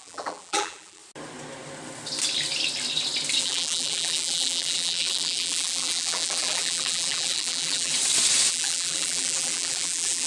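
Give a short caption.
Bean sprouts sizzling in a hot wok on a commercial wok burner.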